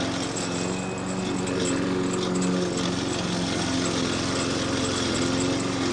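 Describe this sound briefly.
Brute walk-behind rotary lawn mower's small gas engine running steadily under load while cutting tall grass.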